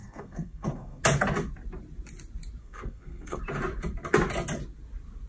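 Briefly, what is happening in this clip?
Scattered light clicks and plastic taps as a knife cuts the shipping zip ties holding a 3D printer's extruder.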